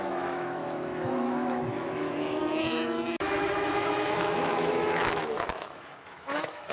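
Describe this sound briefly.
Porsche Cayman GT4 flat-six engines running hard as the cars lap past one after another.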